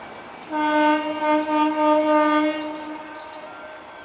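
A General Motors G-12 diesel locomotive's horn sounds one blast of about two seconds, a single steady note that wavers slightly in loudness and then fades, over the low, steady running of the locomotive.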